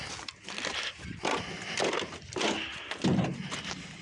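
Footsteps of a person walking on a path of gravel and earth, four steps about half a second apart.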